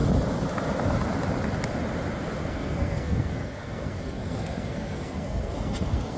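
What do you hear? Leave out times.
Ocean surf breaking and washing on a beach, swelling and fading in slow surges, with wind buffeting the microphone.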